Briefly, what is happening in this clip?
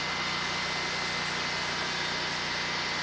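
Portable gasoline-type generator engine running steadily on wood gas from a downdraft gasifier, held under a load test of several kilowatts.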